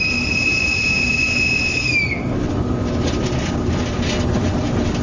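TEM2 diesel shunting locomotive's whistle sounded once, a steady high note for about two seconds that dips slightly in pitch as it cuts off. The locomotive's diesel engine runs steadily underneath, heard from inside the cab.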